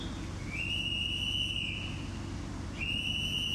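Long, high whistle tones, each lasting over a second, sounding twice about two and a half seconds apart over a steady low rumble.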